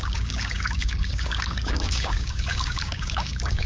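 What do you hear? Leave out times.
Many catfish thrashing in shallow, muddy paddy water, making a steady run of small splashes and trickling sounds over a low rumble.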